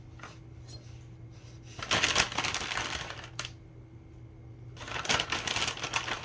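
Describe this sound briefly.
Plastic bag of shredded mozzarella crinkling in three loud bursts, with small clicks and taps in between as the cheese is scattered by hand. A faint steady hum runs underneath.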